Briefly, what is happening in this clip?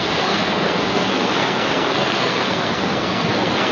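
Steady wash of choppy open sea.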